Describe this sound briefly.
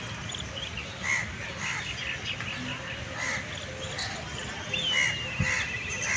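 Crows cawing in short, repeated calls.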